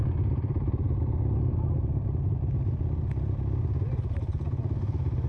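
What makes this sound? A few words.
motorcycle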